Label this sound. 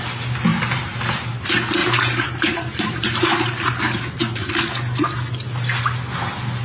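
water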